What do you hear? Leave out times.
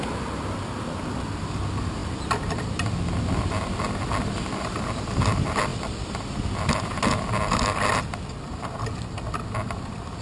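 Bicycle riding heard through a handlebar-mounted action camera: steady wind on the microphone and road rumble from the tyres.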